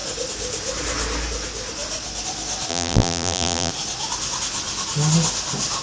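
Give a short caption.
Manual toothbrush scrubbing teeth: a steady scratchy bristle noise.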